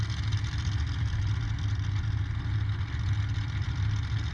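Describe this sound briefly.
Mega truck engines running at the starting line, a steady low rumble.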